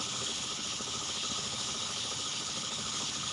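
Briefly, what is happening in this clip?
Excavator engine and hydraulic rock drilling-and-splitting attachment working the rock: a steady, loud machine noise with a strong high hiss that does not let up.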